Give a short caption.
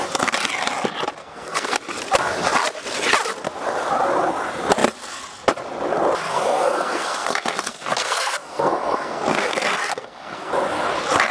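Skateboard riding a concrete bowl: the wheels' rolling rush swells and fades with each pass through the bowl, broken by many sharp knocks of the board and trucks striking the concrete.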